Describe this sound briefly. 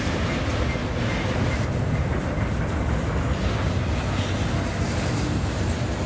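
Union Pacific double-stack container freight train passing close by, its wheels rumbling and clattering over the rails with some squeal.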